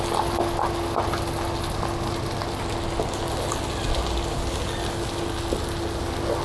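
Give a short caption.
Blended onion, garlic, ginger and green chilli paste sizzling in hot oil.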